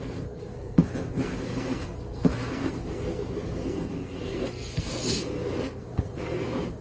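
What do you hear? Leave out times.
A small wooden tool scraping and dragging through wet acrylic paint on paper, with light knocks against the board underneath.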